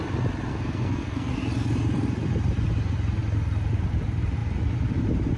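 Street traffic with a small engine running close by: a steady low drone that gets a little louder about half a second in.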